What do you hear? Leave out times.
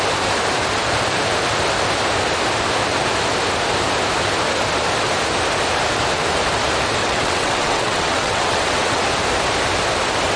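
A steady rushing hiss, even and unchanging in level, with no tones, clicks or beats in it.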